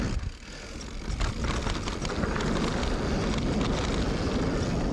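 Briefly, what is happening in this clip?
Giant Reign mountain bike riding fast down a dirt singletrack: tyres rolling over the packed trail, the bike rattling, and wind buffeting the helmet-camera microphone, all blending into a steady rush.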